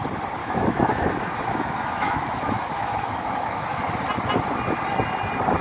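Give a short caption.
Road traffic on the street below, with wind gusting on the microphone.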